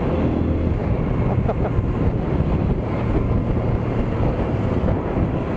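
TVS Apache RTR 200 4V's 197.75 cc single-cylinder, oil-cooled four-stroke engine running while the bike is ridden on the road, under steady loud wind noise on the microphone.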